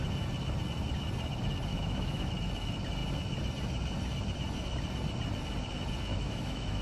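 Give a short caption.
RC Land Rover Defender scale truck driving, heard from its onboard camera: a steady high electric-motor whine over a low rumble of the wheels on wet paving.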